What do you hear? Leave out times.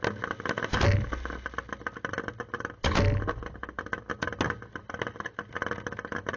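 Fireworks display: scattered sharp bangs.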